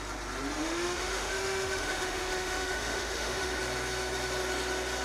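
Professional countertop blender motor spinning up about half a second in, then running steadily at high speed as it purées lime juice, garlic and dried chiles de árbol into a sauce. The pitch starts dropping as it winds down at the very end.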